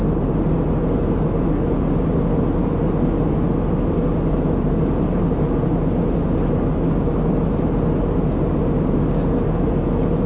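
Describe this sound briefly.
Steady cabin noise of an Airbus A320-family jet airliner in flight: engine drone and rushing air heard from a window seat inside the cabin.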